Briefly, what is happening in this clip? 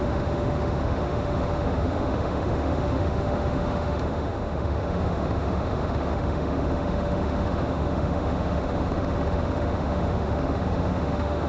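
Comco Ikarus C42C microlight's engine and propeller droning steadily in cruise flight, with a constant engine note and airflow noise.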